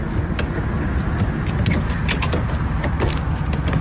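Motorhome side entry door being unlatched and opened: a few sharp clicks and knocks from the latch and door, over a steady low rumble.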